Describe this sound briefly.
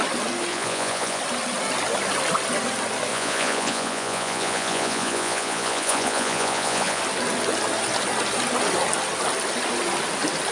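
Fast-flowing rocky stream running over rapids.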